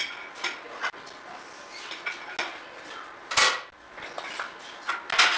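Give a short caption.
Irregular metallic clinks and knocks from a steel power rack and its pull-up bar being worked during band-assisted pull-ups.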